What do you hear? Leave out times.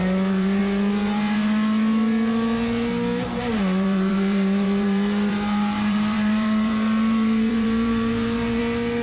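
A Peugeot 405 STi race car's four-cylinder engine, heard from inside the cockpit under hard acceleration. Its pitch climbs through the gears.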